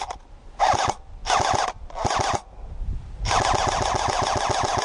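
Airsoft rifle firing on full auto in short rapid bursts, five in all, the last held for almost two seconds.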